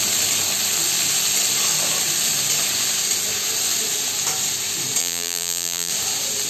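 Chopped onion, green chili and capsicum sizzling steadily in hot oil in a kadhai, stirred with a steel spatula, as the onion is sautéed toward light brown.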